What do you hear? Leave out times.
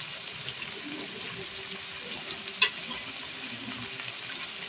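Leafy greens and sliced onions cooking in hot oil in a steel kadai, a steady sizzling hiss.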